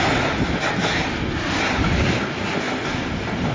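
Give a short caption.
Freight train passing over a level crossing, its wheels and wagons clattering steadily over the rails.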